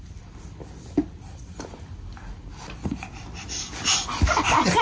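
A baby laughs about four seconds in, after a quiet stretch with a light tap or two.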